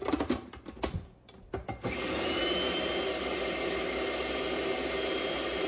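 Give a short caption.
Plastic clicks and knocks as a food processor bowl and lid are fitted.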